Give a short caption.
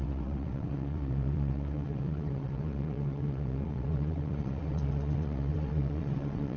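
Semi-truck diesel engine heard from inside the cab while driving, a loud low rumble whose pitch shifts now and then.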